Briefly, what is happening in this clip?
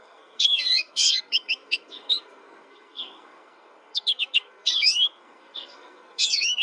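Goldfinch singing.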